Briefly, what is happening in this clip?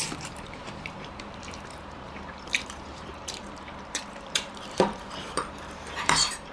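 Metal forks clinking and scraping on plates as two people eat ramen noodles, with a few hissy noodle slurps.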